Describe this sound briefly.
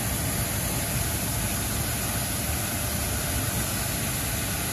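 Mechanical street sweeper running, its engine going steadily while its rotating brooms scrub grit off milled asphalt, as a steady noisy rumble.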